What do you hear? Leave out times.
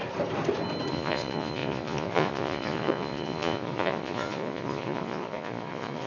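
Breaded bread rolls deep-frying in hot oil.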